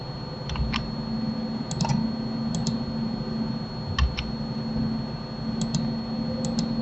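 Computer mouse and keyboard clicks, mostly in quick pairs, about six small groups spaced a second or so apart, over a faint steady hum from the computer.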